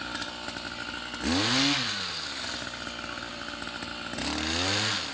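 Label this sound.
olive shaker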